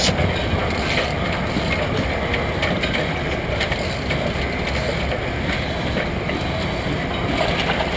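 Steady wind rumble on the microphone with faint, scattered clicking from a fishing reel being cranked as a hooked channel catfish is reeled in; a single knock right at the start.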